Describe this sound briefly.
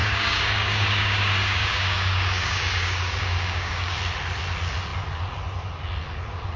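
Twin-turboprop commuter airliner rolling out on the runway after landing. Its engines and propellers give a steady low drone with a rushing noise above it, fading gradually as the plane moves away.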